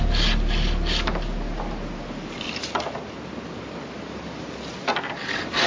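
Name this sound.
hand saw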